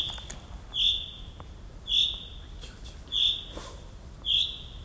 Krzywe, Krzywe, Poland - Bird ?
Bird calling. Recorded on Tascam DR 100 + micbooster Clippy XLR EM172